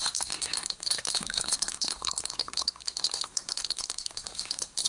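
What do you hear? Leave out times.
Long fingernails tapping and scratching on a camera lens: fast, irregular crisp clicks and scrapes with a few short pauses.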